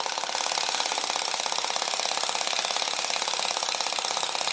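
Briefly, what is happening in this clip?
Small flame licker (vacuum) heat engine running with a rapid, even mechanical clatter.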